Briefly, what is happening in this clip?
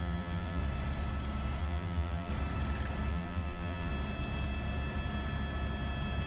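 Helicopter in flight, heard from inside the passenger cabin: a loud, steady drone of engine and rotor with several constant high whining tones above it.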